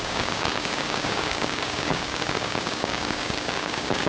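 Old optical film soundtrack noise: an even hiss with scattered crackles and pops, and a faint steady hum underneath.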